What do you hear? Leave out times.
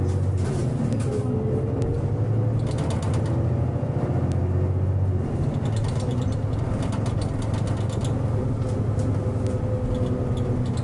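Nissan Diesel KL-JP252NAN city bus heard from inside the cabin. Its diesel engine pulls away with a rising whine through the gears.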